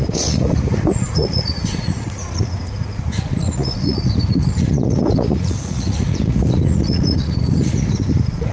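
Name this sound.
wind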